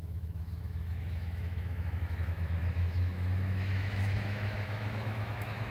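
An engine running with a low steady hum that grows louder and slightly higher about halfway through.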